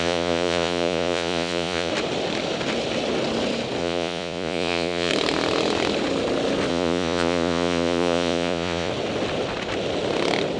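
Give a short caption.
Dirt bike engine running under load, its pitch rising and falling with the throttle.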